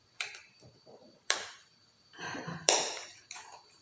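Bluetooth headset packaging being handled and pried at while trying to open it: a handful of sharp clicks and crackles, the loudest about three seconds in.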